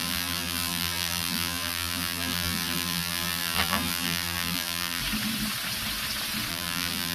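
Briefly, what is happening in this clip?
Spiralized carrot noodles sizzling in a frying pan while being stirred with a wooden spatula.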